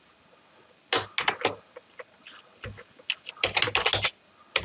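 Typing on a computer keyboard: quick bursts of keystrokes with short pauses between them, after about a second of quiet at the start.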